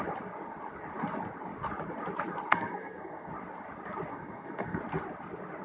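Computer keyboard keys clicking irregularly, about a dozen short keystrokes with the sharpest one about two and a half seconds in, as code is cut and pasted with keyboard shortcuts. There is a steady background hiss underneath.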